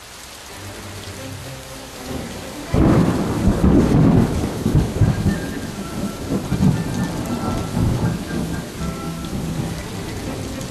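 Thunderstorm: steady rain with a sudden loud thunderclap about three seconds in that rolls away into a long rumble.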